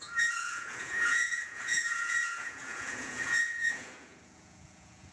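Metal gate being pushed open, squealing in a high, steady screech for about three and a half seconds, with a few clanks, then stopping.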